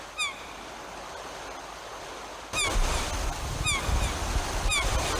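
Seagulls calling over the wash of the sea: four short calls, each falling in pitch, with the surf growing louder about three seconds in.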